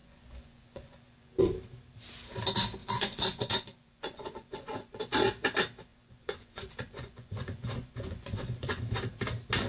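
Clicks, knocks and scraping from hands working the metal swing arm of a homemade angle-grinder stand on its wooden base, with the grinder switched off. There is a sharp knock about a second in, then an irregular run of lighter clicks and rattles.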